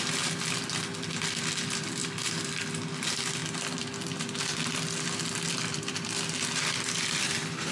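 Soft plastic packaging of a cotton-pad pack crinkling and rustling as it is torn open and handled by hand, in a close run of crackles. A steady low hum sounds underneath.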